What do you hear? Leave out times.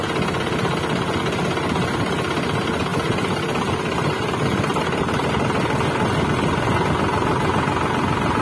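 The small motor and gears of a homemade mini tractor running steadily.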